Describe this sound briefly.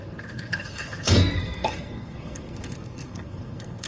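Hands working a gas boiler pilot burner assembly and its copper thermocouple.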